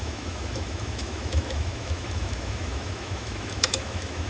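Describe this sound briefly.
A few faint, scattered clicks of a short hook lock pick probing the pin stack inside a GreenteQ one-star anti-snap Euro cylinder.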